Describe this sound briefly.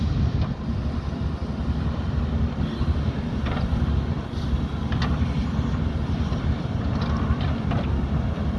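JCB 3DX backhoe loader's diesel engine running steadily under load while the backhoe digs into an earth bank, with occasional sharp clanks and knocks.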